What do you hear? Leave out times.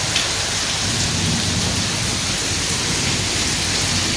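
Steady heavy rain falling on leaves and hard surfaces: a dense, even hiss with scattered close drops ticking through it.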